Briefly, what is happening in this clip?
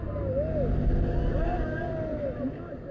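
Riders on a spinning fairground thrill ride shrieking and whooping in short cries that rise and fall in pitch, over a steady low rumble of the moving ride.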